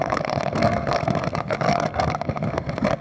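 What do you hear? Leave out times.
Bike rolling along a dirt trail, heard through a handlebar-mounted camera: steady noise of knobby tyres on dirt, with frequent small rattles and knocks from the bike and mount over bumps.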